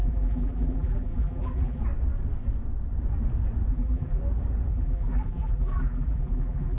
Kopli, Tallinn, Estonia - On the tram from Balti Jaam to Kadriorg
Young people discuss relationship issues
Harju maakond, Eesti, 12 June, 14:34